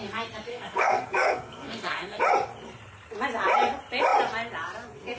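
A dog barking several times in short, separate barks.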